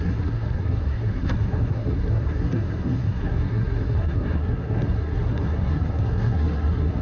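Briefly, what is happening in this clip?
Honda outboard motor running at low speed on a cruising boat, a steady low rumble.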